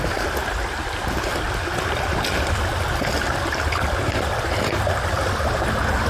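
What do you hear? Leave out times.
Shallow creek trickling over stones and gravel, a steady rush of water, with a few light knocks scattered through it.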